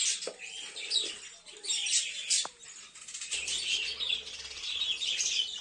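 A flock of budgerigars chattering, a dense run of short high chirps and warbles, with wings flapping as birds fly between perches.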